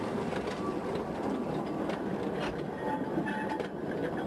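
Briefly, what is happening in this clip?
Narrow-gauge train of carriages behind a small steam locomotive rolling past close by, wheels clattering over the rail joints, with a few brief wheel squeals on the curve.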